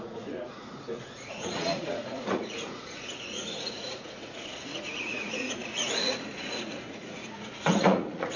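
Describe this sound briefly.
A radio-controlled monster truck's motor whining, rising and falling with the throttle, with tyre squeal.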